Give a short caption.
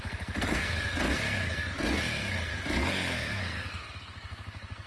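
Honda CRF250L 250 cc single-cylinder four-stroke engine, freshly swapped in, starting after a brief steady hum and settling into a fast, even idle.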